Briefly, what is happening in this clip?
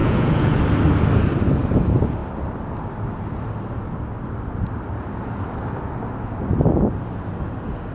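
City road traffic with a steady low rumble.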